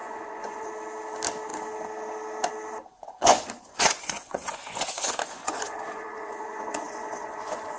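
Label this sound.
machine hum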